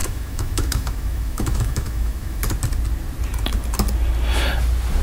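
Typing on a computer keyboard: a run of faint, irregularly spaced keystrokes.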